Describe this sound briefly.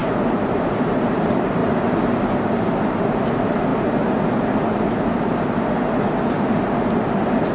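Steady airliner cabin noise at cruise inside an Airbus A350-1000: a constant rush of air over a deep engine rumble.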